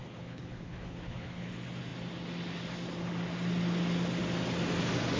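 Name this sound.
motorboat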